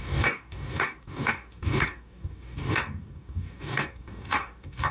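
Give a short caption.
Kitchen knife slicing carrots into thin matchsticks on a wooden cutting board.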